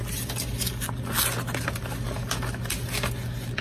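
Paper packaging insert being unfolded and handled: scattered crinkles and light clicks, with a longer rustle about one and a half seconds in and a sharp tick near three seconds.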